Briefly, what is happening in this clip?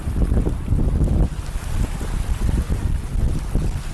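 Strong wind buffeting the microphone in gusty, rumbling swells, with small lake waves lapping at the shore underneath.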